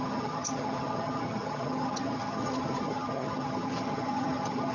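A few faint, light clicks of a small screwdriver and tiny metal parts of a model locomotive's running gear being handled, over a steady low hum.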